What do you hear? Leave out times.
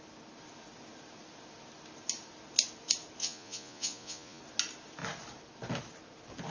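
Hairdressing scissors snipping through a lifted section of hair.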